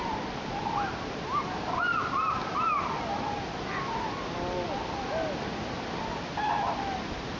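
Common cranes calling from a flock: many overlapping rolling, bugling calls, loudest and densest about one and a half to two and a half seconds in, with fainter calls through the rest.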